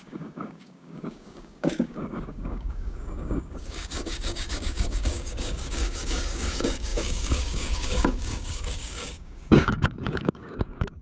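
Flat wooden stirring stick rubbing and scraping quickly back and forth along a wooden shed board, working paint or wood treatment onto bare patches. The strokes are sparse at first, then come fast and steady from about three and a half seconds in. A sharp knock follows near the end.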